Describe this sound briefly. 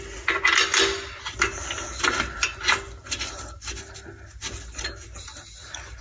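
Brake caliper bolts being threaded in by hand on a rear disc brake caliper: a few sharp metal clicks and taps.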